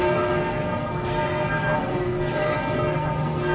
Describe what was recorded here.
yard ambience at Gospejna ulica, bells from the nearby church at noon, hum of many aircons, (SD702 Audio Technica BP4025)